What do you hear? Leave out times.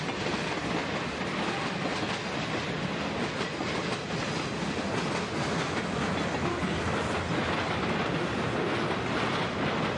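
Freight train cars rolling past: a steady rumble of steel wheels on rail with the clickety-clack of wheels passing over rail joints.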